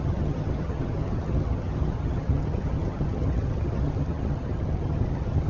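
Steady rain ambience with a constant deep rumble, like a thunderstorm recording, running on without a break.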